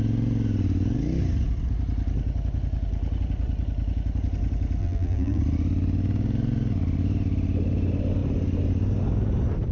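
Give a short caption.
KTM 950 Super Enduro R's V-twin engine running at low speed, its pitch rising and falling a few times with the throttle as the bike pulls away slowly.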